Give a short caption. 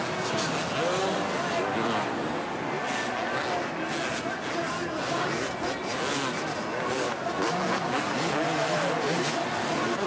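Several two-stroke motocross bikes racing, their engines revving up and down, many pitches overlapping as the riders work the throttle through jumps and turns.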